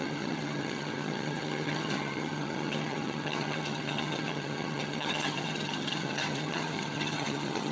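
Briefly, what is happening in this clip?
Rear-loading garbage truck running its hydraulic packer with the engine held at a steady pitch.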